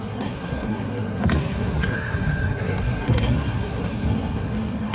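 Badminton rally: sharp racket-on-shuttlecock hits every one to two seconds, the loudest about one and a half seconds in, with short high shoe squeaks on the court over a steady low hum.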